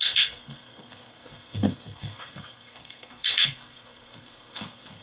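Dog-training clicker clicking twice, about three seconds apart, each a sharp double click; the second click marks the dog's paw landing on the target disc. Soft thumps and the dog's footsteps on the mat in between.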